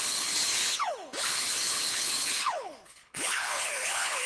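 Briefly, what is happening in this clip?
Small right-angle grinder with a roll-lock disc grinding down tack welds on a steel fender flange. It runs in four short bursts and a brief fifth, each a steady high whine that falls in pitch as the motor spins down between passes. The pitch wavers under load during the fourth burst.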